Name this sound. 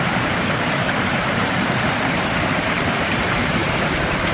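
creek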